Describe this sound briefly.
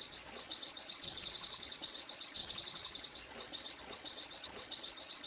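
White-eye (pleci) singing: a few quick, high sweeping notes.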